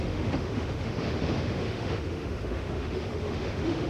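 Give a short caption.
Freight train of boxcars rolling past: a steady rumble of steel wheels on the rails with repeated clicks and clacks.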